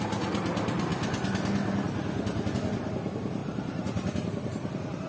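Street traffic with a motor vehicle engine running close by, a steady pulsing drone with light rapid rattling over it.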